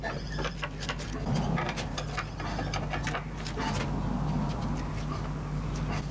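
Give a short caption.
Flat-blade screwdriver tightening the screws of a carbon-fibre plate on its brackets.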